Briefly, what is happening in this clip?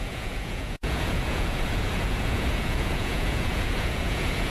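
Heavy water rushing out of dam spillways and outlet valves in a steady, noisy rush.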